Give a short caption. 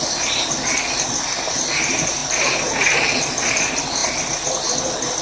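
Night chorus of crickets trilling steadily and high, with tree frogs calling over it in clusters of short repeated notes.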